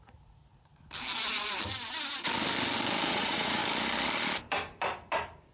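Cordless drill driving a screw through a steel strap hinge into a wooden door: it winds up about a second in, runs steadily and stops abruptly a little past halfway. Then four sharp hammer taps, knocking the shim wedges under the door.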